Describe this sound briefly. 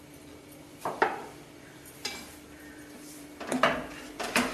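A spoon knocking and scraping against a pan while thick mushroom kurma gravy is stirred.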